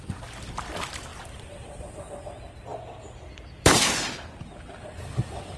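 Shotgun fire at incoming ducks: a fainter crack right at the start, then a loud shot about four seconds in whose report dies away over about half a second.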